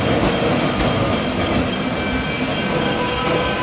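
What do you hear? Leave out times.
Melbourne suburban electric train moving off and drawing away: a steady electric whine from the traction equipment over the rumble and knock of wheels on the rails, slowly fading as it recedes.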